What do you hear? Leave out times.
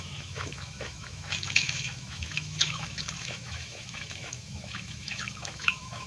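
Close-miked eating: a few crisp bites into a raw green chili.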